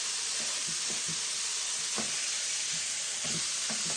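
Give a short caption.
A beef burger patty and buns frying in lard on a stovetop griddle: a steady, high sizzle with occasional small pops of spitting fat.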